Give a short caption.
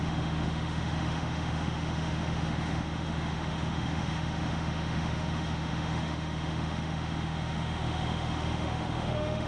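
Cummins M11 10.8-litre inline-six turbo diesel of a 1997 International 1840 mixer truck idling steadily.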